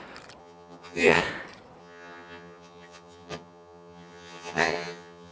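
The tip of a Schnitzel DU knife, a Sandvik 14C28N steel blade, being twisted and levered into hard wood as a tip-strength test, giving a few sharp clicks and cracks. Two loud sniffs through the nose, about one and four and a half seconds in, are the loudest sounds.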